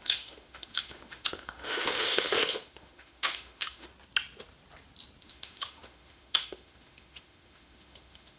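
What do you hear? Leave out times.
Boiled snow crab leg shells cracked and broken apart by hand, a string of short sharp cracks and clicks, mixed with chewing of the crab meat.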